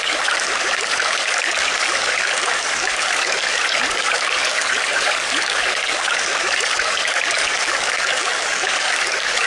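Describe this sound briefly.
Aquarium water bubbling: a steady, dense run of small bubbles popping in water, even and unbroken.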